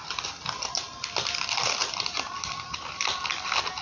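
Gold foil wrapper of a chocolate bonbon crinkling as fingers peel it off: soft, irregular crackles and rustles.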